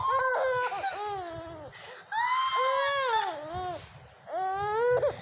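A baby girl vocalising: four long, high-pitched, wavering sounds with short pauses between, each falling in pitch at its end.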